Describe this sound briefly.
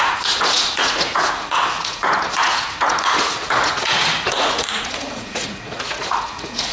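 Table tennis ball in a long rally, clicking off the bats and the table in a quick, uneven rhythm of many sharp ticks.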